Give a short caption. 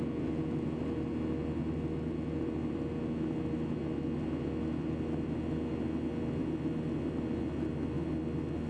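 Steady jet cabin noise of a Boeing 737 in flight: the drone of its turbofan engines and rushing air heard from inside the cabin, with a steady low hum.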